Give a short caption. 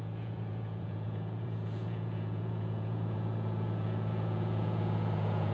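Caterpillar motor grader's diesel engine running at a steady pitch, growing louder as the machine drives up close.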